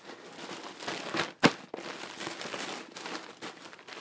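Crinkling and rustling of packing stuffing being handled, with one sharp click about one and a half seconds in.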